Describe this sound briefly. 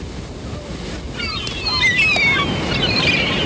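Steady rushing noise of wind and surf, growing a little louder.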